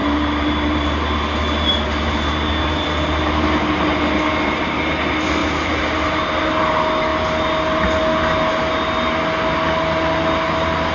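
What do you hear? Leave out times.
JR E231-1000 series electric train with renewed traction equipment, running: its traction motors whine in several tones that climb slowly in pitch as the train gathers speed, over the steady rumble of wheels on rail.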